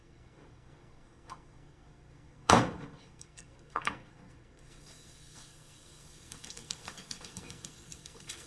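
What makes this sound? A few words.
spray faucet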